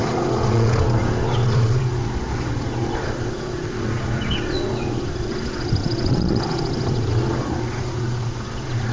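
A steady low rumble with a constant hum, with a few faint high bird chirps near the middle and a short, rapid bird trill about five and a half seconds in.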